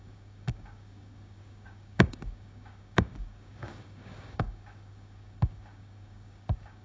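A handful of short, sharp clicks at irregular intervals, about seven in all, over a faint steady low hum.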